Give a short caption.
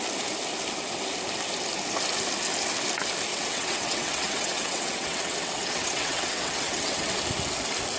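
Steady rush of a flowing river.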